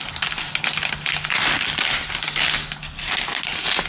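Small metal hardware being handled and fitted: a run of light clicks and rustling as spacers and bolts are lined up against a supercharger intake elbow, loudest about one and a half to two seconds in.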